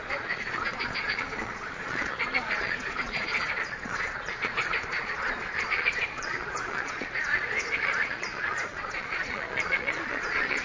Croatia, Plitvička Jezera - frogs plitvička jezera national park
lots of frogs at a lake in plitviĉka jezera national park.